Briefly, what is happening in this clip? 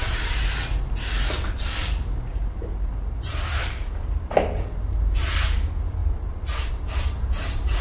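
Aerosol spray paint can hissing in many short bursts.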